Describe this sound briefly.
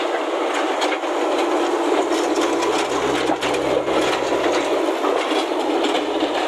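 Diesel engine of a JCB backhoe loader running close by as it works its front bucket through dirt, with scattered knocks and rattles from the machine.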